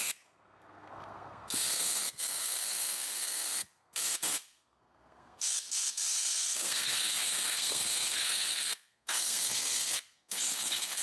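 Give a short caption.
Compressed air from an air-compressor blowgun hissing through the jet holes and passages of a small-engine carburetor, to clear them after cleaning.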